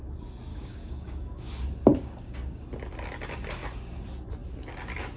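Chewing a mouthful of dry cornstarch, with the metal spoon scraping back into the cardboard box for more; one sharp click about two seconds in is the loudest sound.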